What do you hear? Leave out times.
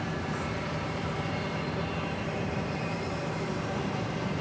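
Double-stack intermodal well cars of a freight train rolling past: a steady rumble of steel wheels on the rails, with a few steady humming tones running through it.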